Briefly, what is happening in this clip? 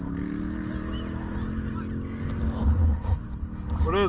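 Side-by-side UTV engine revving.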